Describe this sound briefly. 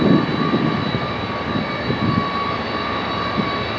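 Steady high turbine whine from a parked Airbus A300B4-203 freighter, over a rushing rumble.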